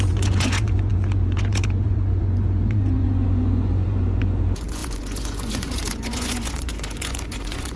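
Clear plastic produce bags of chili peppers crinkling and rustling as they are handled, in two stretches, the second starting about halfway through. A steady low hum runs underneath and cuts off about halfway.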